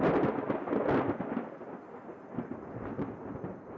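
Thunder: a sudden crack that rolls on as a rumble, loudest in the first second or so and fading over the next few seconds.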